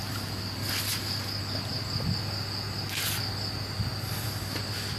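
Crickets trilling steadily in the background, a continuous high-pitched whir, over a low hum, with a couple of brief rustles about one and three seconds in.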